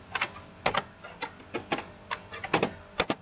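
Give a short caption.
Typing on a computer keyboard.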